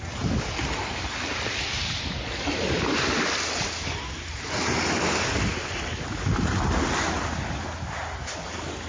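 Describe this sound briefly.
Small sea waves washing against the rocky shore and lapping up a coarse sand beach, swelling in surges. Gusts of wind rumble on the microphone.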